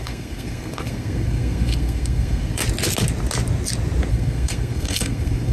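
Strips of plastic diamond-painting drill bags being handled, faintly crinkling and clicking a few times around the middle over near-silent room tone.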